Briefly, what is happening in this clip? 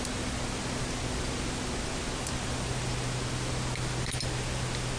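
Light metallic clicks and clinks of a 3/8-inch steel quick link and climbing pulley being handled and coupled to a webbing sling.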